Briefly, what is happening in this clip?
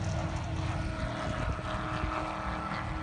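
Distant race car engine at high speed on the runway, a drone held at a fairly steady pitch over a low rumble.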